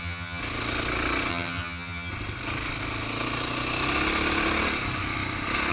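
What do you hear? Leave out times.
Single-cylinder four-stroke dirt bike engine running under shifting throttle along a trail.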